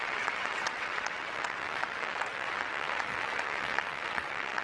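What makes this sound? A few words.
crowd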